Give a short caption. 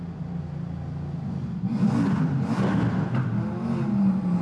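Gumpert Apollo S's 4.2-litre twin-turbo V8 running steadily at low revs inside a road tunnel.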